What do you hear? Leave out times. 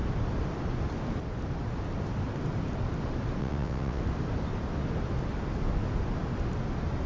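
Steady wind with light rainfall, a low, even rumble with faint scattered drops ticking.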